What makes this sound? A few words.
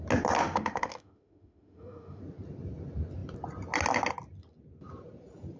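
water pouring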